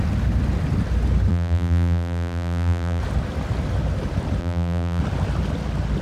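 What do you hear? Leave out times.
Motorboat under way at low speed: a steady low engine rumble beneath the rush and splash of water along the hull.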